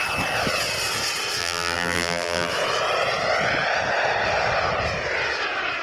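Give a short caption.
Miniature gas turbine of a radio-controlled model jet whining as the plane flies overhead.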